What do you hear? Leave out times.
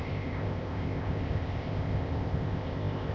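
Shinkansen train running at speed, heard inside the passenger cabin: a steady deep rumble with a faint, steady high whine over it.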